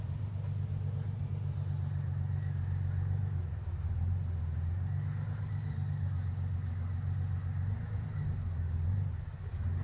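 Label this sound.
truck engine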